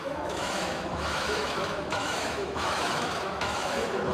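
Plate-loaded leg press sled sliding up and down its rails under load. It makes a rubbing, scraping noise in a run of strokes under a second each, with short breaks between them.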